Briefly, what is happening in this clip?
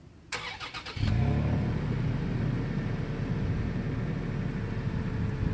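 2020 Toyota 4Runner's 4.0-litre V6 being started.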